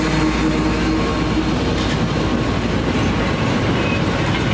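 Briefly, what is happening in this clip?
Heavy diesel locomotive running hard as it passes close by.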